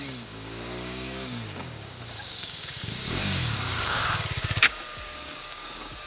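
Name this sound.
motorcycle engine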